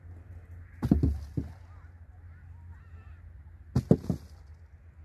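Heavy knocks from work on a wooden raised-bed frame. They come in two clusters of three or four: one about half a second in and one about three and a half seconds in. A faint wavering bird or animal call sounds between them, over a steady low hum.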